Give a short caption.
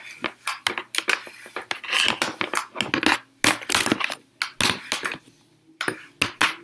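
Hair straightener being clamped and pulled through hair, with a comb brushing alongside: a run of irregular sharp clicks and clacks from the iron's plates and the tools being handled, with short rustles of hair between them.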